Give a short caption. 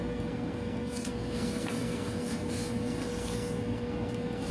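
Hands sliding and pressing across a sheet of printer paper folded lengthwise, creasing the fold flat.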